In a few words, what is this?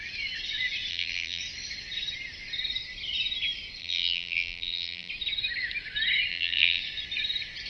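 birds and crickets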